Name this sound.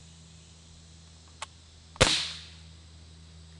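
air rifle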